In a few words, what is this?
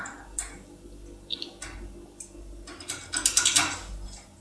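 lock pick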